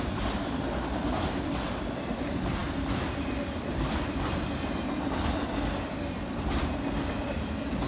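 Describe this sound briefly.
Auto rack freight cars rolling past at speed: a steady, loud rumble with the wheels clacking irregularly over the rail joints.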